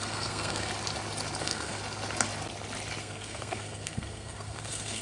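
Diced chicken breast and cream sizzling and bubbling in a hot non-stick frying pan as the cream is poured in, then stirred with a spatula, with one sharp knock about halfway through.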